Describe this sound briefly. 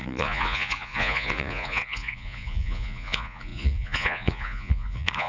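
Lake water churning and splashing around a GoPro camera in its waterproof case as it plunges into the water, with several knocks against the case.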